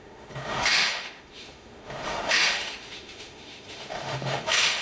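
Kitchen knife slicing through a cucumber, three slices about two seconds apart, each ending in a sharp tap of the blade on the cutting board.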